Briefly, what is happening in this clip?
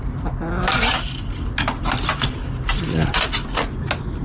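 Metal clatter from the sheet-metal chassis and circuit board of a dismantled Xbox 360 being handled.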